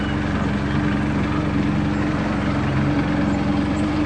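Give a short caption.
A motorboat's engine running steadily at an even pitch as the boat cruises, with short high chirps scattered over it.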